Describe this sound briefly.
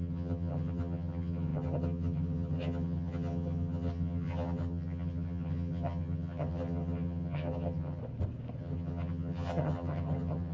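2020 Toyota 4Runner TRD Pro's 4.0-litre V6 running at low revs as it crawls up a rocky dirt track, with scattered clicks and crunches of stones under the tyres.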